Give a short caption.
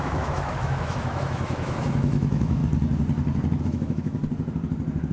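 A motor vehicle engine running close by in the street.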